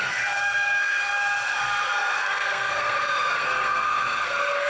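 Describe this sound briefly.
Precision Matthews PM-727M CNC mill with a 3/8-inch four-flute end mill cutting aluminium angle: a steady high whine of the spindle and the cut, made of several tones, a few of which shift in pitch as the cut goes on.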